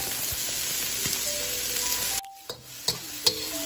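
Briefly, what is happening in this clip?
Garlic and sliced onion sizzling in hot oil in a wok, with a metal spatula scraping and clicking against the pan as it stirs.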